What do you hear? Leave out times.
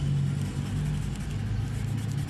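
Low, steady rumble of a motor vehicle engine, its pitch wavering slightly, with the faint scratching of a solid paint marker on a painted board.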